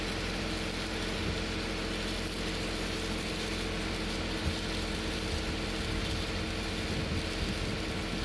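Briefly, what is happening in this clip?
Stick (shielded metal arc) welding on 4-inch steel pipe: the electrode's arc crackling and sizzling steadily, over a steady low hum.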